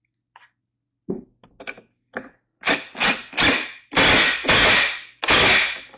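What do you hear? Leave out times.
Cordless impact driver hammering in several short bursts as it drives screws that fasten a barstool leg to its seat frame, until they are tight.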